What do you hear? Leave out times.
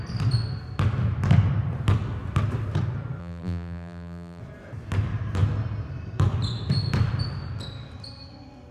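A basketball dribbled and bouncing on a hardwood gym floor in irregular runs, each bounce echoing through the big hall. A few short, high sneaker squeaks come in between.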